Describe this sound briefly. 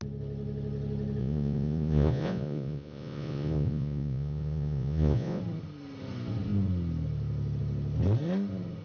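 Car engine cold start.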